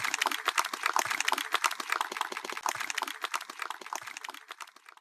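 Audience applauding with many hands clapping, fading out near the end.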